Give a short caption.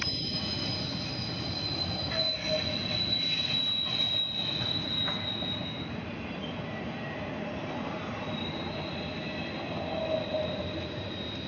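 Norfolk Southern double-stack intermodal freight train rolling past at speed.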